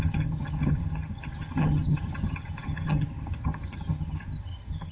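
Rumbling noise on the action camera's own microphone, with irregular knocks and thumps, easing off and stopping abruptly near the end.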